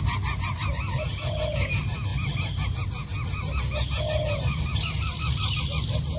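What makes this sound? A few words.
crickets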